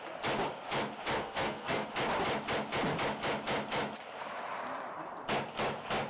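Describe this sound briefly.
Rifle fired in rapid succession.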